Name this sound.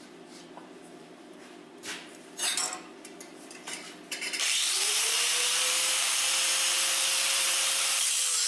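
angle grinder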